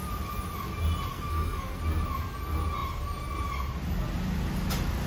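Road traffic rumbling, with a high wavering tone held for about three and a half seconds and a single sharp click near the end.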